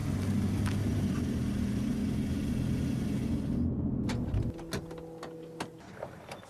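Chevrolet Corvette C5's V8 idling with a steady low rumble, cutting off abruptly about four seconds in as it is switched off. A few sharp clicks follow.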